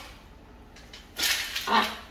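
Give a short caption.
A kitchen knife clicking and tapping against a plate as vegetables are cut.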